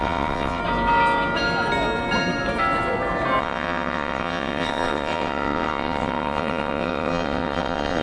Prague, Czech Republic - zvonkohra / carillon
carillon during a ceremonial switching on of the christmas tree / zvonkohra počas slávnostného rozsvietenia vianočného stromu
26 November 2014, ~16:00